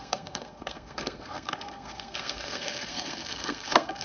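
Gift wrapping crinkling and rustling as a small present is unwrapped by hand, in light scattered crackles with a sharper crackle about four seconds in.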